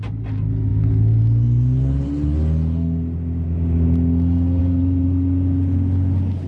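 Race car's engine heard from inside the cabin, revs climbing for nearly three seconds, then dropping suddenly at a gear change and holding fairly steady before easing off near the end.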